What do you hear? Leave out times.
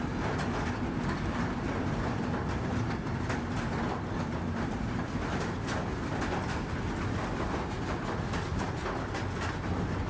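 Freight train of container flat wagons rolling slowly past, a steady rumble of wheels on rails with frequent irregular clicks and knocks as the wheels cross rail joints.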